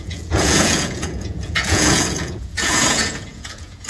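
Manual chain hoist clicking and rattling as its hand chain is pulled, in repeated strokes about once a second, while it takes the weight of a heavy steel stern tube.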